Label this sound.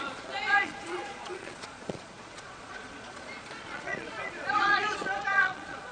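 shouting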